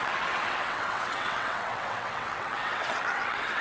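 Steady background hiss, even throughout with no distinct knocks, clicks or tones.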